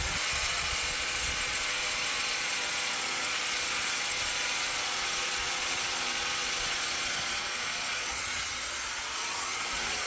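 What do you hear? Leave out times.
Cordless hammer drill boring an anchor hole into concrete.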